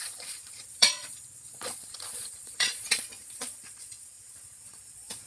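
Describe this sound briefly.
About seven sharp metallic clinks and knocks from a hanging steelyard scale as its beam and sliding weight are set to weigh a net of oil palm fruit bunches.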